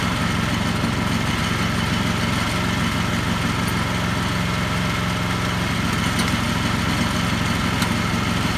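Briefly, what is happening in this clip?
Wood-Mizer LX25 sawmill's gas engine running at a steady speed.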